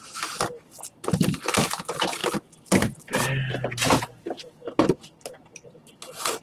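Trading-card pack wrappers being torn open and cards handled: irregular crinkly tearing, scraping and sharp clicks, loudest about two and three seconds in.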